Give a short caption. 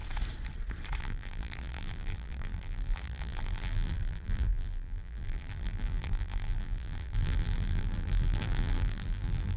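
Strong blizzard wind buffeting a GoPro's microphone.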